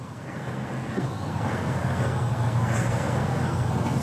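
Distant road traffic: a steady low engine rumble that grows a little louder.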